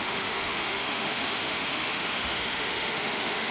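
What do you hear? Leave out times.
Airbus A350-900's Rolls-Royce Trent XWB turbofan engines running at taxi power as the airliner taxis past: a steady jet rush with faint steady tones in it.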